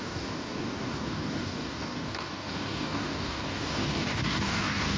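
Heavy rain hissing steadily, with a NABI 416 transit bus's diesel engine running underneath. About four seconds in there is a thump, and the engine grows louder as the bus pulls away while the rain hiss swells.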